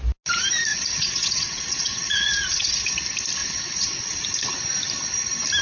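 Water running steadily from a sink faucet over a tiny kitten held in a hand, with a few short, faint, high wavering cries from the kitten.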